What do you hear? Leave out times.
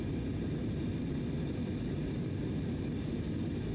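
Steady cabin noise of an Airbus A320-family jet airliner climbing after take-off, heard from a window seat: a dense low rush of jet engines and airflow with a few faint steady whines above it.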